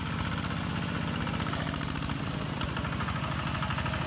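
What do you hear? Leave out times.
Kubota ZT155 single-cylinder diesel engine of a two-wheel walking tractor running with a fast, even firing beat as it hauls a loaded trailer through deep mud. It grows louder a few times.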